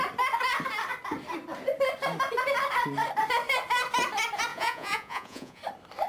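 A person laughing hard and high-pitched, in quick repeated breaths of laughter.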